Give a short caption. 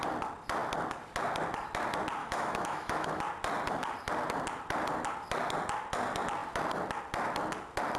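Ping pong ball rally.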